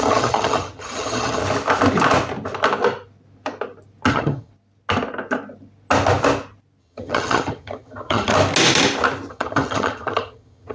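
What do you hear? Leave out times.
Hard plastic toy wagon being handled: its lid and pull handle knocking, clicking and scraping, with stretches of rustling rubbing and many sharp clicks.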